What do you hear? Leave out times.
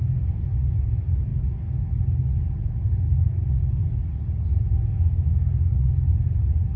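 Steady low rumble of background noise with no clear pitch, and a few faint small ticks above it.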